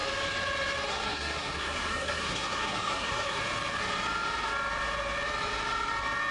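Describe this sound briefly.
Several German fire engines' two-tone sirens (Martinshorn) sounding at once, their high and low notes alternating out of step with each other, over traffic and truck engine noise.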